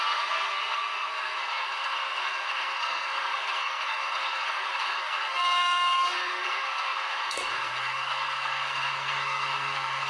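TT-scale model train running and rattling along the track, with one short horn blast from a locomotive's sound decoder about five and a half seconds in. A click follows, and then a steady low hum sets in.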